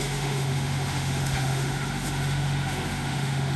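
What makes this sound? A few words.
tractor engine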